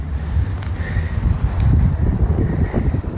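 Wind buffeting the microphone, a fluctuating low rumble that swells about halfway through, over the sound of road traffic.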